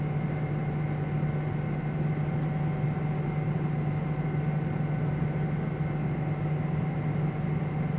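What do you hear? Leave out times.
Cabin noise of a Boeing 777-300ER climbing after take-off, heard from a window seat beside its GE90 turbofan: a steady low drone with a few fainter steady higher tones above it, unchanging throughout.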